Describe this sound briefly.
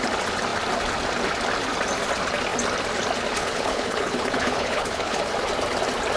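Steady trickle of water running into a small garden koi pond.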